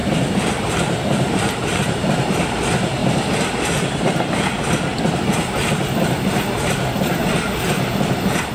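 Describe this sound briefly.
A container freight train hauled by an electric locomotive approaches with a faint whine.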